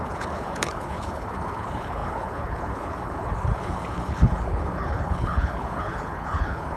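Steady outdoor background noise with a few dull low thumps, the loudest about four and a half seconds in, and faint calls of a bird in the background, like a crow cawing.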